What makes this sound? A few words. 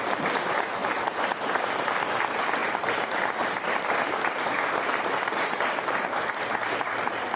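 audience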